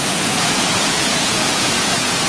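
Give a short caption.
Waterfall and river water rushing steadily: an even, unbroken noise that holds at one level throughout.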